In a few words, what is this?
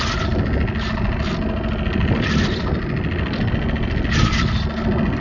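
fishing reel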